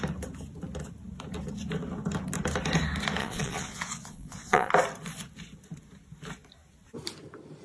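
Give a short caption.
Paper being handled and folded by hand: faint crinkling, rustling and small creasing clicks.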